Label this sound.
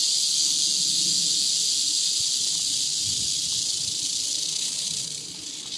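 rattlesnake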